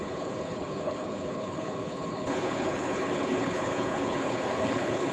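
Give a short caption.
JR West 113 series electric train at a station platform: a steady mechanical running hum with some held tones.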